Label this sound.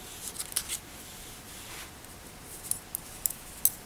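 knitting needles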